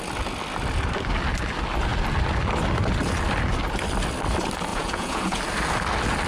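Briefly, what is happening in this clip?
Mountain bike ridden over a rough dirt and rock trail.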